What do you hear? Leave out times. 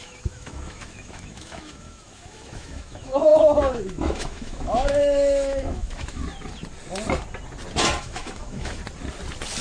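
Chickens clucking at intervals.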